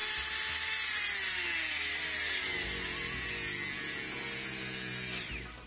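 Ingco mini grinder (handheld rotary tool) running free with a high whine that dips and rises in pitch, then winding down and stopping about five and a half seconds in.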